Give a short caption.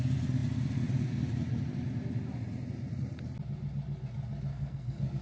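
Car engines running nearby, a deep rumble that rises and falls in pitch as the vehicles move off.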